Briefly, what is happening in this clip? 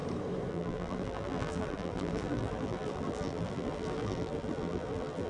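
A car driving slowly along a gravel forest track, heard from inside the cabin.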